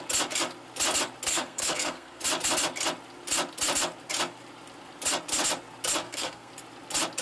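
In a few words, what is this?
typewriter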